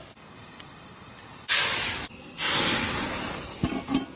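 Tadka sizzling: hot oil in a steel ladle with dried red chillies, curry leaves and cumin, hissing loudly in two bursts, a short one about two seconds in and a longer one just after. Two short knocks come near the end.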